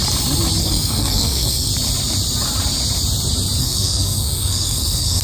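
Steady, high droning of cicadas over a low rumble of outdoor background noise, with faint distant voices early on and a single short click near the end.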